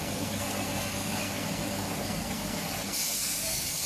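Steady low machine hum of an electric motor in a spray-paint shop, and about three seconds in a hiss of compressed air starts and keeps going.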